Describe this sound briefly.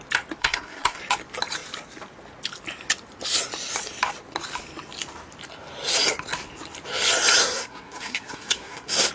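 Close-miked eating of abalone curry with noodles over rice: a wooden spoon scraping and clicking against the bowls, with wet chewing and mouth sounds.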